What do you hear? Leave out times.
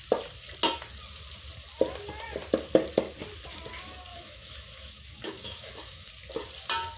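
Food sizzling as it fries in a metal pan over a charcoal stove, with a spoon stirring and scraping and knocking against the pan in irregular clicks, a few of them sharply louder.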